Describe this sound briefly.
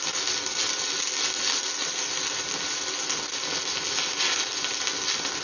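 Stick (MMA) welding arc crackling steadily for the whole stretch as a Monolit electrode burns at about 150 amps on a DEKO 200 inverter welder; the arc holds without going out.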